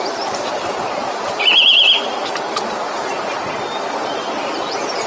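Chestnut-bellied nuthatch giving one short, rapid, wavering high trill about one and a half seconds in, over a steady background hiss with a few faint thin bird notes.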